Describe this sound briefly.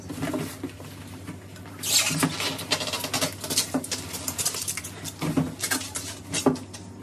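Cardboard box being unpacked: packing tape slit and pulled, cardboard flaps handled with scattered sharp knocks and scrapes.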